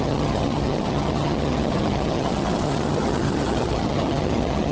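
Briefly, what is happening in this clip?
Steady rushing of a creek riffle, with wind rumbling on the microphone.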